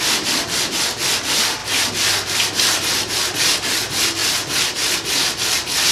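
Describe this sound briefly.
Sandpaper wrapped around a paint paddle being rubbed by hand over the edge of a painted car fender.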